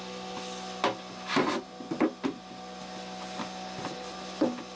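Several sharp wooden knocks and clunks, clustered between about a half and two and a half seconds in with one more near the end, as a wooden shelf board is worked into place in a 2x4 kitchenette frame. A steady electrical hum runs underneath.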